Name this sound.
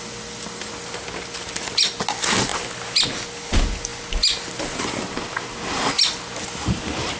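woodpecker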